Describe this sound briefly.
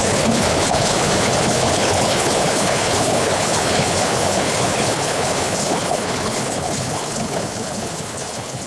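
Steady rain falling.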